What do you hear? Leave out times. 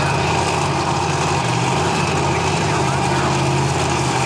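A 526-cubic-inch Keith Black V8 in a Pro Street drag car idling steadily with a deep, even rumble and no revving.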